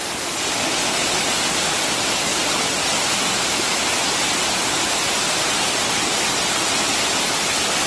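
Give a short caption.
Heavy rushing water of a mountain-valley waterfall swollen by monsoon rain: a steady, dense rush of falling and churning water.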